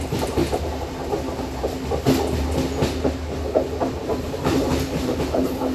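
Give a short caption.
Passenger train running along the line: a steady low rumble and hum, with irregular clacks of the wheels over rail joints.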